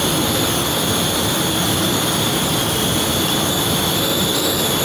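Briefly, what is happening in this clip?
Primus Gravity 3 gas canister stove burner running at full flame to heat water for tea.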